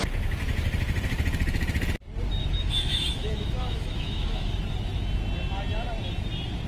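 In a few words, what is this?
dam spillway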